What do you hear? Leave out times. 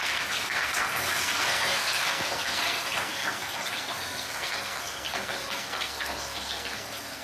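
Kitchen clatter of dishes and utensils.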